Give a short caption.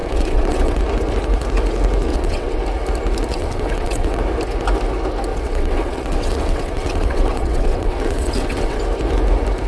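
A 4x4 crawling over a rough gravel track, heard from inside the cab: a steady low engine and tyre rumble with scattered knocks and rattles.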